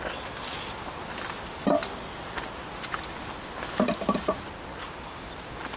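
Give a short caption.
Round wooden pole slats being set down onto a log bed frame, giving sharp wooden knocks.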